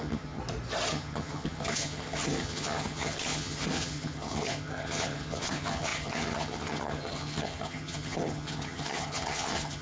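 Plastic shrink wrap crinkling and tearing off a trading-card box, then the cardboard box being opened and its foil card packs handled: a run of irregular crackles, rustles and taps.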